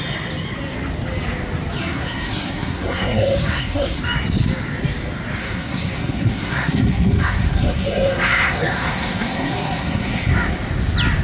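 House crows cawing repeatedly, short scattered calls throughout, with a few low rumbling bursts about four and a half and six and a half seconds in.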